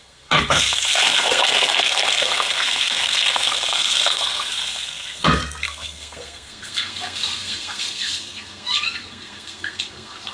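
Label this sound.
water pouring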